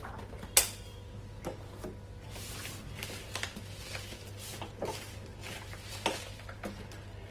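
Objects being handled on a kitchen counter: a sharp knock about half a second in, then scattered light clicks and taps, over a faint steady low hum.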